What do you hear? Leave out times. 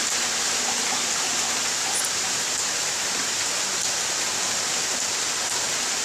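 Steady rain falling during a thunderstorm, with a few faint ticks of drops landing scattered through it.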